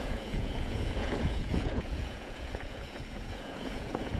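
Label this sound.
mountain bike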